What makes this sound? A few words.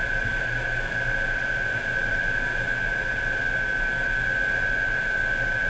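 crane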